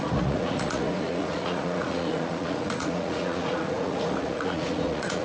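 Computer mouse clicks: three quick pairs of clicks about two seconds apart, with a few fainter ticks between, over a steady low hum.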